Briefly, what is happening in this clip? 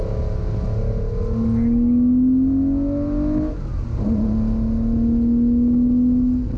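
Car engine heard from inside the cabin, climbing in pitch under acceleration and dropping at each gear change, several times over, above a steady low road rumble.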